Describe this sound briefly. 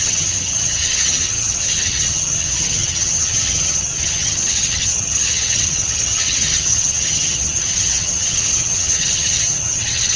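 Night-time chorus of crickets and other insects: a steady high trill.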